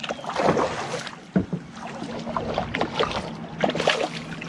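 Hooked redfish thrashing and splashing at the water's surface beside a boat as it is reeled in, in several irregular bursts.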